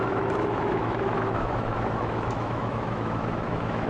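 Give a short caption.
Helicopter drone, steady.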